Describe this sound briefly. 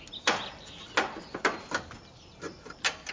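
Irregular metallic clicks and knocks as a thick service cable is worked into the main lug of a 200-amp electrical panel and the lug screw is tightened with a hex key.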